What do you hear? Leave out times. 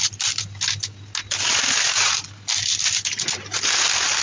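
Crisp sev (fried gram-flour noodles) sprinkled by hand onto yogurt-topped samosa and dahi puri chaat.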